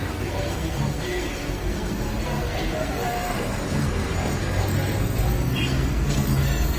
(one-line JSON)
{"title": "bal poussiere, abidjan 1988", "description": "enregistré sur le tournage de bal poussiere dhenri duparc", "latitude": "5.35", "longitude": "-4.00", "altitude": "38", "timezone": "Europe/Berlin"}